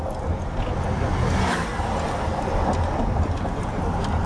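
Car driving along a road, heard from inside the cabin: a steady low engine and tyre rumble with a few light clicks.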